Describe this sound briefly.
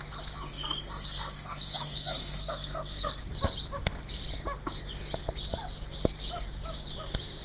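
Golden pheasant chicks peeping.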